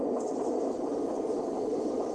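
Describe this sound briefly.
Model train passenger cars rolling along the track past the camera: a steady rumble of metal wheels on rail.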